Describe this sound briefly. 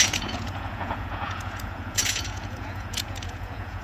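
Passenger train moving away.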